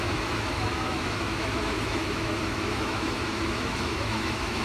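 Paris Métro MP73 rubber-tyred train running at a steady speed, heard on board: an even rumble of tyres and running gear with a hiss of track and air noise.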